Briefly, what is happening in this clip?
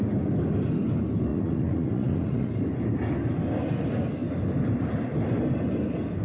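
Westbound double-stack container freight train rolling past, a steady loud rumble of wheels on rail.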